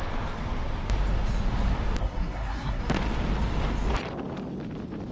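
Low, steady rumble of a car driving, heard from inside the cabin. About four seconds in it drops abruptly to a quieter, steady noise.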